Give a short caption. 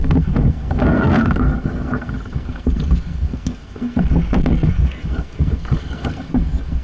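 Kayak paddle strokes splashing in the water.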